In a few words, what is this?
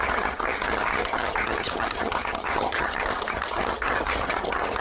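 audience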